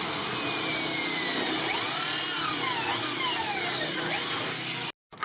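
Electric drill running steadily under load as it drives a screw into a wooden board. It cuts off abruptly about four and a half seconds in, followed by a few quick scraping strokes.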